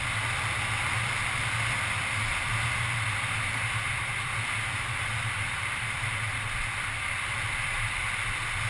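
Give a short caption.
Wind rushing over a GoPro camera on a mountain bike descending a paved road at speed, a steady loud rush.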